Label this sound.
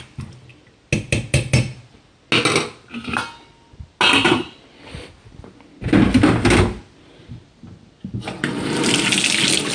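water tap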